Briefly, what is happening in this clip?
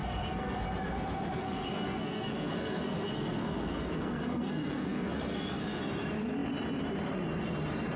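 Steady noise of a metro train and its station platform, level throughout, with thin high squeals that come and go.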